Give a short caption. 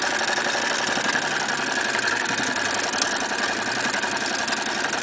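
Singer 99K electric sewing machine running at a steady speed, stitching through denim with a fast even chatter of the needle mechanism.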